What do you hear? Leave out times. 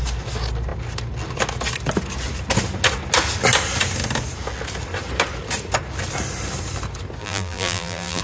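Hands working a factory rubber radiator hose onto its fitting in a car's engine bay: scattered light clicks, knocks and rubs of rubber and plastic being handled.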